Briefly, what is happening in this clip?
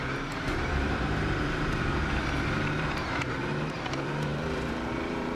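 Tracked armoured vehicle's engine running under load as it drives, its pitch rising and falling.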